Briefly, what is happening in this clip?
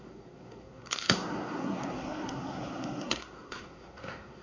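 Handheld butane torch run over wet acrylic pour paint.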